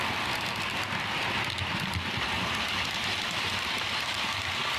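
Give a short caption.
Model railway trains running on the layout: a steady rolling rumble and hiss of model train wheels on the track.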